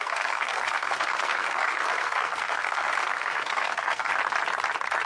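Audience applauding: a crowd's sustained clapping that starts at once, holds steady, and dies away near the end.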